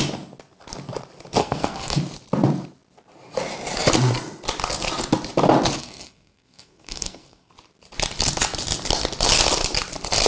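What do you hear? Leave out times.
Packaging of a trading-card hobby box being torn open and the foil wrapper of a card pack crinkled and peeled off by hand. Several bursts of tearing and crinkling with short pauses between.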